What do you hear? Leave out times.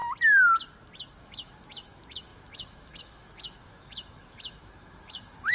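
Black-throated laughingthrush singing: phrases of loud, clear whistles, many notes sliding downward, broken by short pauses, with quick runs of thin high notes between the phrases.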